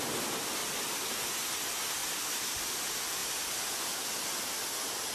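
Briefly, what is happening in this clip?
Waterfall cascading down a rock face.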